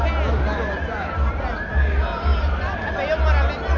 via Labicana
Rome Riot
The explosions are provoked by demostrants' homemade bombs
Rome, Italy, October 2011